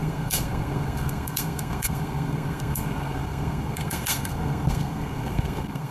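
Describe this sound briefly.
Plastic building bricks clicking and snapping as they are pressed together and handled by hand.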